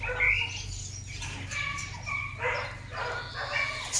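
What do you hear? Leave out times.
Rough collie puppies yapping and barking in play, in short high yelps that come in three bursts.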